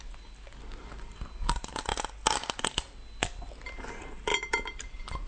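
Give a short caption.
Close-up crackling and snapping of a raw swimming crab's shell and legs being pulled apart by hand. Scattered sharp clicks, with shell pieces clinking against a ceramic plate.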